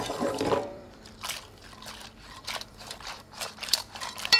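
Linguine with mussels and clams being tossed in a stainless steel sauté pan: the shells clatter and click against the metal in quick irregular knocks, with a short ringing metallic clink near the end.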